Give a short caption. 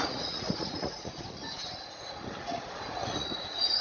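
Tracked heavy construction machinery working: steel crawler tracks squealing and clanking over the steady running of a diesel engine. The high squeals come and go throughout.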